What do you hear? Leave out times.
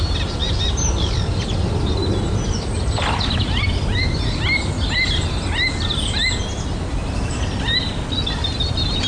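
Distant wild birds calling and singing, with many short chirps scattered throughout, over a low steady rumble of wind or outdoor background noise.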